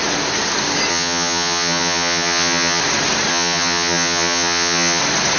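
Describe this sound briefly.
Traub-type automatic lathe running steadily while cutting metal pipe into rings, a continuous machine hum with coolant splashing over the tooling.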